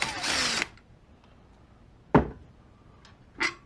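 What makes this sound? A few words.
impact driver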